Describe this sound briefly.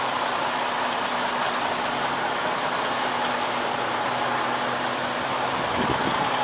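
A John Deere 9560RT track tractor's diesel engine idling steadily, growing gradually louder.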